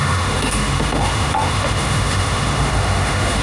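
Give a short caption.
A few scattered light clicks and clinks as santoku knives are handled in the hand.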